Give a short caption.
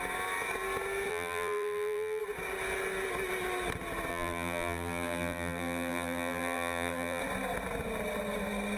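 Formula 1000 race car's 1000cc motorcycle engine heard onboard. It revs high under acceleration.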